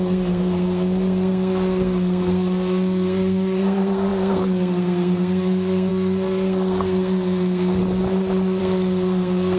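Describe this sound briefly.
Quadcopter's electric motors and propellers running in a hover, a loud steady buzzing hum whose pitch shifts slightly now and then, over an irregular low rumble.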